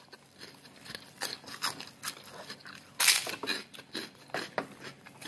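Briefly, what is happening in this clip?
Close-up eating sounds: a plastic spoon scraping a small ceramic bowl, and the chewing and crunching of mouthfuls of chicken soup and fried corn fritter, heard as many irregular clicks and smacks.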